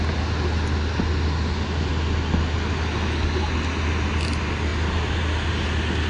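Steady rushing roar of water pouring through a dam's spillway gates, with a constant low hum underneath.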